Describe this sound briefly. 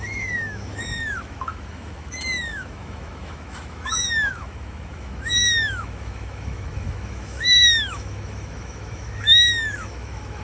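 A young kitten meowing repeatedly.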